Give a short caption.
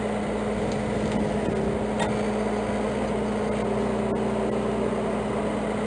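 An engine runs steadily throughout.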